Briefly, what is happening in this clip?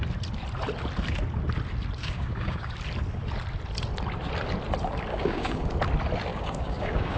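Kayak paddle strokes splashing in river water, with wind rumbling on the microphone.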